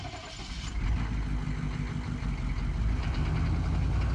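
Truck engine running steadily, growing louder about a second in.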